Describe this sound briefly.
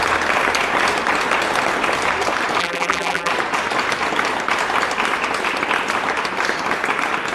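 Large audience applauding.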